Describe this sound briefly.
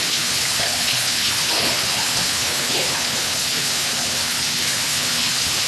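Chicken deep-frying in a commercial fryer, the oil sizzling steadily, over a steady low hum.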